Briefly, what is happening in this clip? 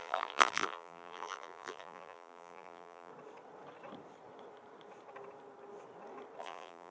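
The Yose Power 250 W e-bike hub motor hums faintly and steadily as the bike climbs a hill under pedal assist.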